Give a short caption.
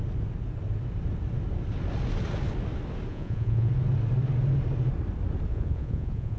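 Toyota Tacoma pickup driving a dirt forest trail, heard from a hood-mounted camera.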